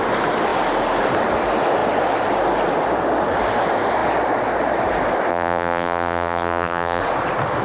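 Steady rushing of a clear river flowing fast over a rocky, cobbled bed.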